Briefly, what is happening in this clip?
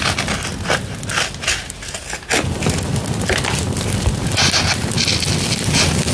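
Small scissors snipping through sticker sheets, with the paper rustling and crinkling as the sheets are handled: many short, irregular snips and clicks, pausing briefly a couple of times.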